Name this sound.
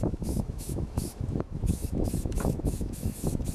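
spray can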